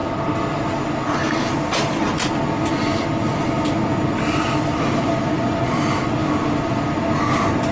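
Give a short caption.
Steady machinery hum.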